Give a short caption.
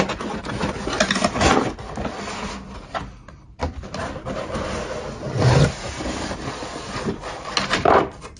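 A cardboard shipping box being opened by hand and its contents handled: irregular cardboard scraping and tearing, and plastic packaging and bubble wrap crinkling.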